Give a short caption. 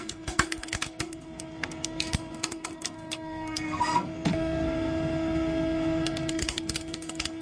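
Hydraulic press running with a steady pump hum while plastic toys are crushed under its platen.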